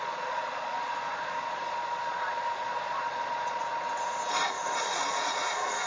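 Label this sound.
disc sander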